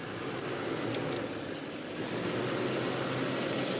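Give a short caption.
Pickup truck's engine running, growing gradually louder.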